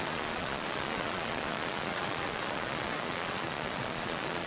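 Flash flood of muddy water rushing and churning through a desert wash, a loud, steady rush of water with no breaks.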